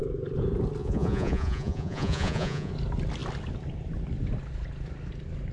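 Wind rumbling on the microphone, with a stretch of splashing from wading through muddy shallow water lasting about a second and a half near the middle.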